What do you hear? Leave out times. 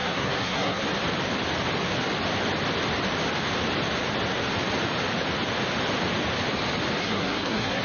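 A muddy flash-flood torrent rushing down a steep, boulder-strewn channel, making a steady, loud rush of water.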